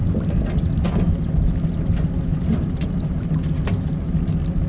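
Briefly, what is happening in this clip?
Suzuki DF20A four-stroke outboard motor running steadily, pushing a small aluminium boat along. A few light knocks come through.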